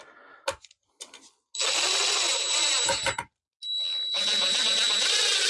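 Power drill driving wood screws into a 2x4 frame in two runs, with a steady high whine over the motor: a run of under two seconds, a short pause, then a longer run. A few clicks and knocks from handling the tool come just before.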